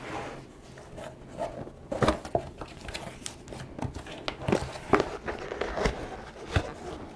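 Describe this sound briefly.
Long cardboard box being handled and opened by hand: faint scraping, tapping and rustling of cardboard with many small clicks.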